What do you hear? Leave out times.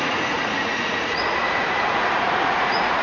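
Alstom Citadis Dualis tram-trains approaching a station.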